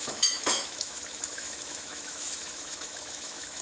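Chicken adobo sauce simmering in an aluminium pot, a steady bubbling hiss. Two sharp knocks come in quick succession under a second in.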